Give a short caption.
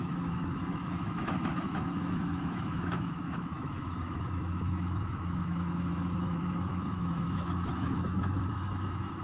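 Hydraulic crawler excavator's diesel engine running under load while digging.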